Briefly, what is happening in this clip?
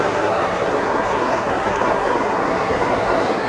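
Mountain river rushing steadily over and between boulders.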